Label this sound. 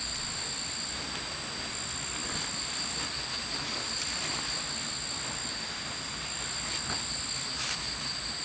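insects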